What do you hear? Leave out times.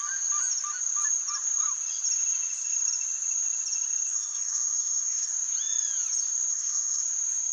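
Steady, high-pitched insect trill, with many birds chirping in short repeated notes over it.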